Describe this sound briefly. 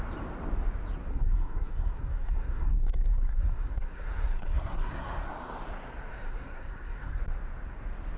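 Street traffic heard from a moving vehicle.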